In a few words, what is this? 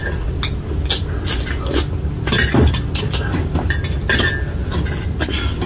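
cutlery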